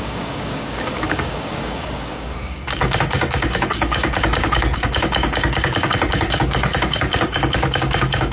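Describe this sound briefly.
Keychron K6 mechanical keyboard being typed on rapidly, a dense run of key clacks.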